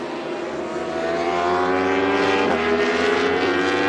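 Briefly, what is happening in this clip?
Several racing superbikes running at high revs together, their engine notes overlapping and rising in pitch.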